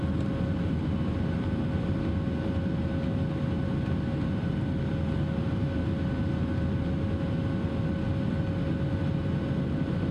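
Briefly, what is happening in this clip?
Cabin noise of a Boeing 737-800 climbing after takeoff: its CFM56-7B turbofans run steadily over a loud rush of air, with a constant mid-pitched whine.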